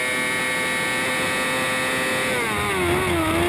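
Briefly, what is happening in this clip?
A Moto2 race bike's Honda 600 cc inline-four engine, heard onboard.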